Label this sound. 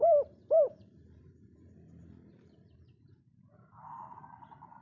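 dove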